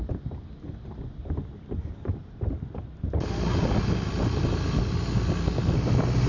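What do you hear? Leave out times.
Gusty wind rumbling on the microphone.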